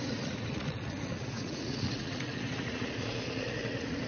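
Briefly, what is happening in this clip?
Märklin HO model freight train of red tipper wagons rolling past on the track, its wheels making a steady rolling clatter with small clicks.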